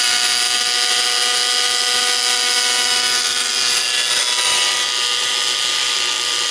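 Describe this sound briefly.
Align T-Rex 600 nitro RC helicopter in forward flight, its O.S. 55 glow engine and rotors giving a steady high-pitched whine made up of several tones.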